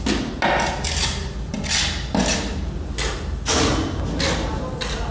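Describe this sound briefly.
Steel trowel scraping and slapping wet cement mortar onto a tile-backed mosaic sheet, in a run of separate scraping strokes.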